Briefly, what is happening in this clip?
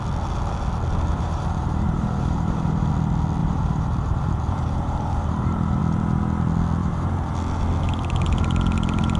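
Honda Monkey 125's single-cylinder four-stroke engine running steadily while riding, with wind noise.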